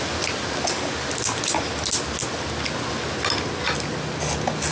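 Shellfish shell being cracked and peeled by hand close to the microphone: about a dozen sharp, irregular cracks and clicks, the loudest a second and a half to two seconds in.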